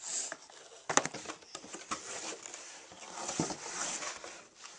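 Paper and cardboard rustling as packing papers and a Priority Mail shipping box are handled, with a sharp click about a second in.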